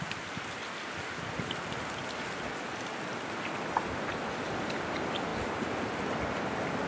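Steady rushing outdoor noise with no words, and a few faint clicks of a knife on a metal pan.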